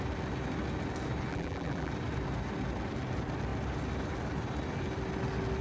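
Pair of rotating car-wash polisher brushes spinning, a steady whooshing of the brush material with a faint motor hum.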